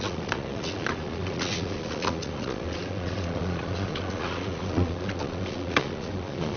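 Supermarket background: a steady low hum with scattered light clicks and rustles of goods being handled, and one sharper click about six seconds in.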